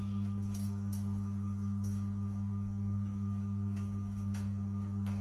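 Steady low electrical mains hum: a constant deep tone with a second tone an octave above it, and a few faint clicks through it.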